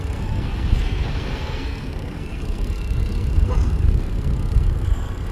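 Wind buffeting the microphone of a camera on a bicycle rolling fast over asphalt, a steady low rumble. A few faint, brief high tones come and go, and there is a short rattle about three and a half seconds in.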